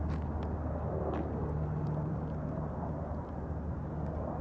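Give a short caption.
A steady low drone of a distant engine, with a few faint ticks over it.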